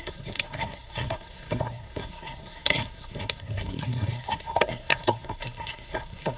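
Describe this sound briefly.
Water splashing and slapping against a plastic kayak hull as it is paddled through light chop, with the paddle blades dipping in, in irregular close-spaced splashes over a low rumble.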